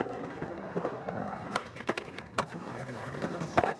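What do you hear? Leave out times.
Skateboard wheels rolling over concrete, a steady rumble through most of the stretch.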